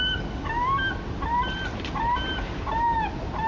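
Geese honking: a run of short, arched honks, two or three a second, over the steady low rush of the river.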